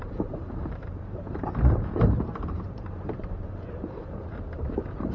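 Jeep engine running at a low idle while crawling over rock, with two heavy thumps about two seconds in, half a second apart.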